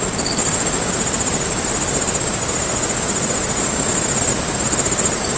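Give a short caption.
Insects trilling steadily with a high, rapidly pulsing buzz, with occasional shorter high chirps. Underneath is a steady, even rush of flowing river water.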